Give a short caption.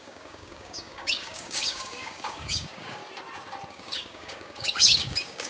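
House sparrows chirping faintly at a seed feeder.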